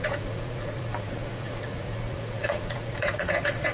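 Small metallic clicks of pliers working a nut onto a threaded stud on a radio chassis: a few scattered clicks, then a quick run of them near the end. A steady low hum runs underneath.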